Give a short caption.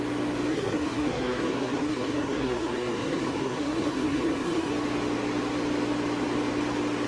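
Refrigerant recovery machine running steadily, its compressor drawing the last R-134a vapor out of a disposable cylinder down into a vacuum, with a steady hum and tone.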